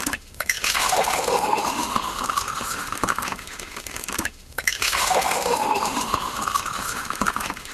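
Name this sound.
water pouring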